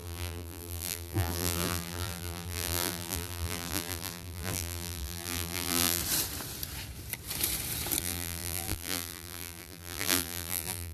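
Dry grass, dead leaves and vines rustling and crackling in an irregular run of rustles as a hand pushes through and parts the undergrowth.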